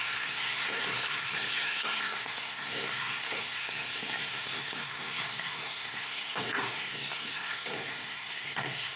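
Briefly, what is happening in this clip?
Potato wedges sizzling as they fry in hot oil in a steel kadai, a steady hiss.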